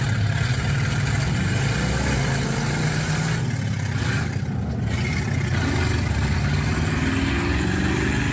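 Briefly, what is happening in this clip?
Several gutted V8 demolition derby cars' engines running hard and revving together: a continuous loud engine din.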